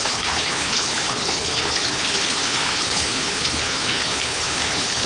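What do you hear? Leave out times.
Breadcrumb-coated chicken leg pieces deep-frying in hot oil: a steady, even sizzle of bubbling oil.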